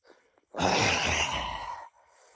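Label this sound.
breathing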